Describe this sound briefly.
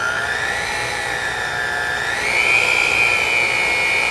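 Electric motor of a Cuisinart HM-90S Power Advantage Plus 9-speed hand mixer running with a high whine, being stepped through its speeds.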